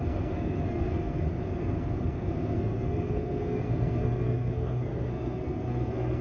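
Steady cabin noise inside a Boeing 747-400 taxiing after landing: a constant rush with a thin steady whine over it, and a low hum that grows stronger about halfway through.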